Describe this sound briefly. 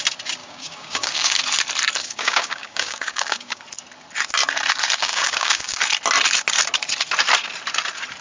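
Cardboard box and packaging being opened and unpacked by hand: irregular rustling, crinkling and tearing, with occasional knocks as parts are set down on the table.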